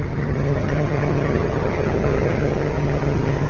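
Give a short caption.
Street traffic noise, a steady low rumble of motor vehicles.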